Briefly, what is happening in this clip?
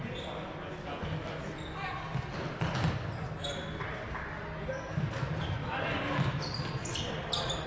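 Players' voices and calls echoing in a large gymnasium, with running footfalls and sneaker squeaks on the hardwood court.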